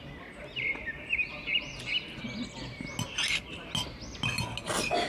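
A metal spoon and fork clinking against a glass dish, a few sharp clinks in the second half, while small songbirds sing repeated chirps and trills from about half a second in.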